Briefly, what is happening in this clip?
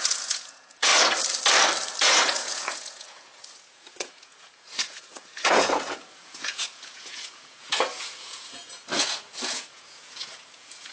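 Claw hammer striking the steel wheel bracket of a riding-mower deck, about a dozen uneven metal-on-metal blows that each ring briefly.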